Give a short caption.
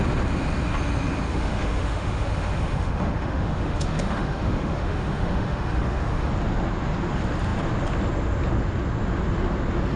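Steady rumbling noise of a gravel bike being ridden off-road.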